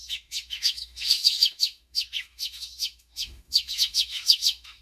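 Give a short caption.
A flock of Eurasian tree sparrows chirping continuously in quick runs of short chirps with brief pauses, with a few soft flutters of wings as birds land and take off.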